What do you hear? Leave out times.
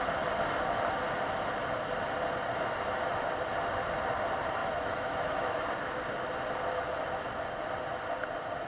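A Benelli 150S motorcycle engine pulls away out of a curve, its pitch rising through the gears, while wind rushes over the microphone and grows louder as speed builds.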